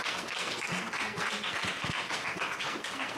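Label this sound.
applause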